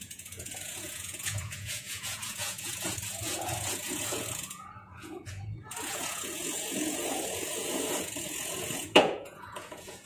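Bicycle rear freewheel hub ticking rapidly as the rear wheel spins, breaking off about four and a half seconds in and then starting again. A sharp knock near the end.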